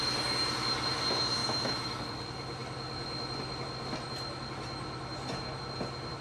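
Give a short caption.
A narrow-gauge steam train rolling slowly past at close range.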